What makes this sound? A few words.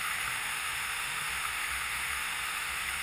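wind noise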